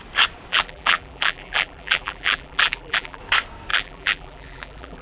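Hand salt mill grinding salt, turned in quick twists, with about three short grinding strokes a second. It stops near the end.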